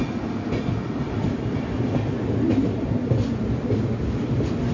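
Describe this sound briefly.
LHB passenger coaches of an express train rolling past close by on the adjacent track: a steady rumble of wheels on rail, with irregular clatter over rail joints.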